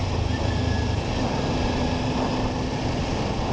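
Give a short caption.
Motorcycle engine under way on the road, with wind noise over the microphone.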